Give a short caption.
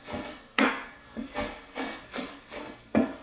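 Knife chopping fresh parsley on a cutting board.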